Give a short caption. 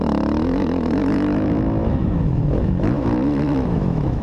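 Kawasaki KX450F's single-cylinder four-stroke engine, heard from on board, revving up and falling back over and over as the rider accelerates and rolls off along the motocross track, with scattered knocks and clatter from the bike on rough dirt.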